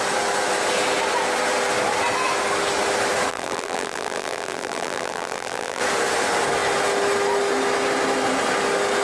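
Large forging press running steadily while its dome-shaped die presses a red-hot steel plate into a dished shape: a continuous rushing hiss with a steady hum-like whine underneath, and no blows.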